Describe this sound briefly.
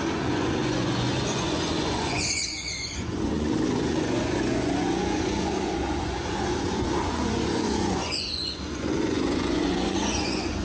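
Go-kart engine running and revving up and down as the kart laps a concrete track.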